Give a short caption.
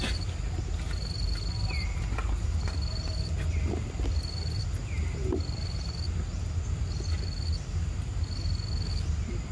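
Forest ambience.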